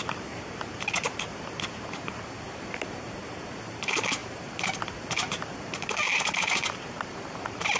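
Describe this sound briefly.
White cat making short, clipped calls in quick clusters.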